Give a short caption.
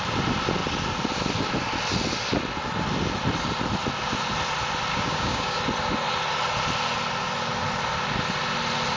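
New Holland 2025 self-propelled forage harvester running under load while chopping grass silage: a loud, steady machine drone with a high whine held throughout, and a tractor with a silage wagon running alongside.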